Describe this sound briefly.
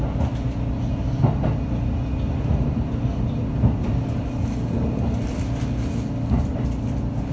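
A JR 313 series electric train running on the track, heard from inside the carriage: a steady low rumble with sharp clicks of the wheels over rail joints.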